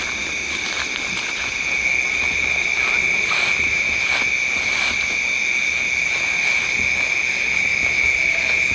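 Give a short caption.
Night chorus of insects and frogs: a steady, unbroken high-pitched drone, with a few faint soft clicks among it.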